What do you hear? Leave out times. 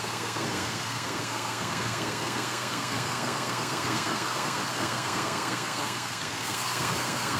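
A motor vehicle running as it drives down a steep, rough track, its engine humming under a steady rumble of rolling and body noise.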